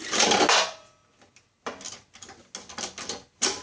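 Pliers and steel parts of a riding mower's shift lever linkage clicking and scraping as a spring is worked loose: a louder scrape near the start, then a run of small clicks and rattles, with a sharper click near the end.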